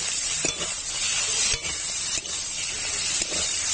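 Prawns and spice paste frying in hot mustard oil in an aluminium wok, giving a steady loud sizzle, with a few short scrapes of a steel spatula against the pan as the mixture is stirred.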